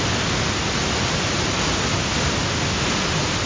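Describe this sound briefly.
Iguazu Falls: the steady, heavy rush of a large waterfall.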